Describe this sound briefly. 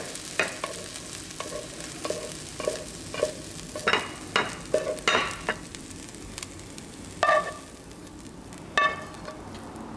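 Black slotted spatula scraping fried rice and steak out of a non-stick skillet onto a plate, knocking against the pan many times, some knocks leaving the pan briefly ringing, over a scraping, sizzle-like rustle of the rice.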